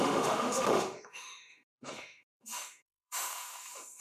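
Plastic handling of a Pie Face game toy, with a sharp click about a second in, then short hissing spurts from an aerosol can of whipped cream being sprayed onto the toy's paddle near the end.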